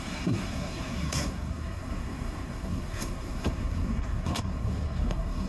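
Car running at idle, heard from inside the cabin as a steady low rumble, with a few sharp clicks and knocks, the loudest just before four and a half seconds in.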